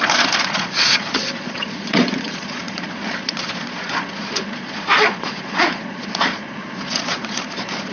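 Scattered rustling and crinkling handling sounds, with one sharp tap a little over one and a half seconds in.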